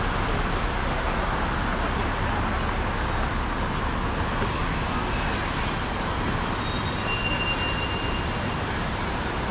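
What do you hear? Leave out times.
Steady road traffic on a busy city avenue: cars passing in a continuous rumble of engines and tyres.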